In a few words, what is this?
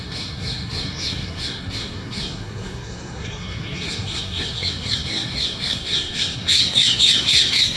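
animal calls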